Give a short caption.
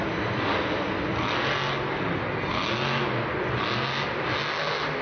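Monster truck's supercharged V8 engine revving up and down, heard from the stands of an indoor stadium over a steady crowd din, as the truck flips and drives on after landing on its wheels.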